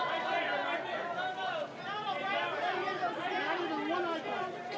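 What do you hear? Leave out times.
Many voices talking and calling out over one another at once: a busy crowd's chatter, with no single voice clear.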